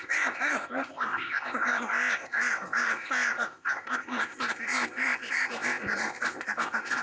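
Large flock of domestic ducks quacking, many calls overlapping almost without a break.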